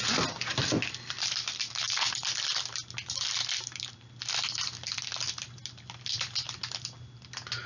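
Plastic snack wrappers crinkling and crackling in irregular bursts as they are handled and rummaged through.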